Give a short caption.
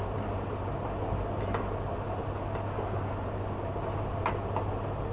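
Wooden spoon stirring thick onion-tomato chutney in a metal pan, with a few light knocks of the spoon against the pan, over a steady low hum and rushing hiss.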